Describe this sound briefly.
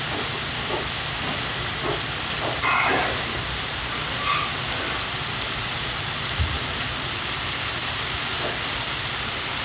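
Pork slices, king clam and bean sprouts sizzling on a hot flat griddle.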